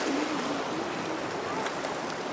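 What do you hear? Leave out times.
Rushing creek water running over rocks: a steady, even wash.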